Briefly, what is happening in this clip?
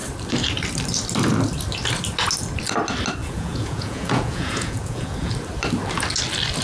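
Oranges being juiced by hand: fruit twisted on a hand citrus reamer and squeezed, with juice dripping and pouring into a jug and small clicks and knocks of the juicer. The sound is irregular, with no steady tone.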